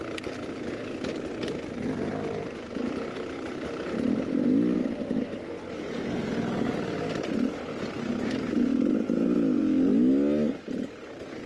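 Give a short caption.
A Beta 300RR two-stroke enduro motorcycle engine revving up and down as the throttle is worked over rough ground.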